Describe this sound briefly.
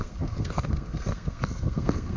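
Wind buffeting the microphone as a low rumble, with close rustling and many irregular clicks as a sleeve and arm brush against it.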